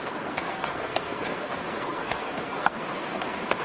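Steady rush of a flowing stream, with a series of soft knocks from a wooden pestle pounding chili paste in a wooden mortar.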